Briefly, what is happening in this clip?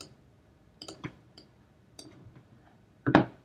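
Computer mouse clicks, faint and irregularly spaced, about fifteen in all.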